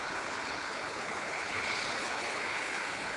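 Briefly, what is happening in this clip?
Single-engine turboprop of a Cessna Grand Caravan (Pratt & Whitney PT6A) running at taxi power as the plane turns on the runway: a steady roar with a high whine that swells and fades.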